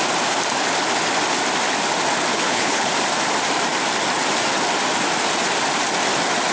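Shallow mountain stream rushing over rocks, a steady, loud wash of water.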